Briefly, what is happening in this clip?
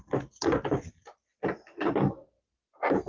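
A string of short, irregular knocks and clunks from a black metal three-tier tray stand and its resin trays, as the tiers are pushed against a snapped-on locking bracket that stops them swivelling.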